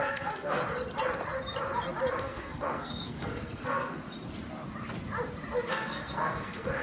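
Twelve-month-old Doberman barking repeatedly at a training decoy during bite work.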